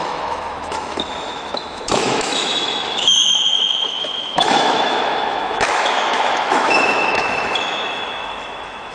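A badminton rally: rackets striking the shuttlecock in sharp cracks, with shoes squeaking on the sports-hall floor in short, high squeals as the players move. Each hit echoes and fades slowly in the large hall.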